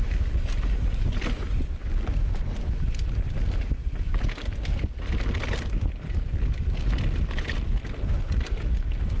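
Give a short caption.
Mountain bike descending a rocky dirt trail at speed: wind buffeting the microphone under tyres rolling over dirt and stones, with frequent clattering knocks and rattles as the bike bounces over rocks and roots.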